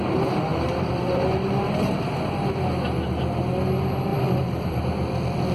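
Scania K280UB city bus with a Scania DC09 five-cylinder diesel and a ZF Ecolife automatic gearbox, driving along, heard from inside the passenger cabin. Its drivetrain gives a steady low hum with a whine that drifts slowly up and down in pitch.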